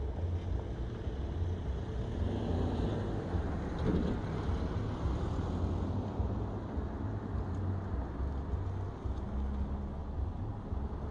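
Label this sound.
bus engine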